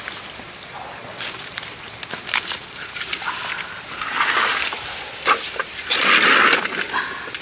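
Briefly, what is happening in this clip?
Water sloshing and splashing in irregular bursts at the river's edge.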